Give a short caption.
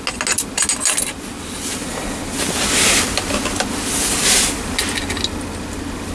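Steel spindle shaft with a tapered roller bearing handled and slid into a bored aluminium housing.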